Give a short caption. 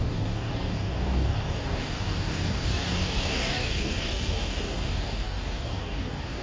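Street traffic: vehicle engines running close by as a steady low rumble.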